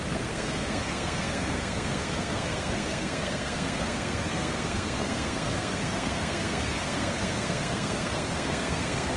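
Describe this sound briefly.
Saluda River in flood just below the open floodgates of the Dreher Shoals Dam, rushing through whitewater rapids with a steady, unbroken roar of water.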